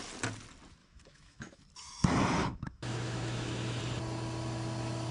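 A shop vacuum used as the air blower on a coal forge switches on about two and a half seconds in and runs steadily, a motor hum under a rush of air fanning the coal fire into flame. It is preceded by a short loud rush of noise.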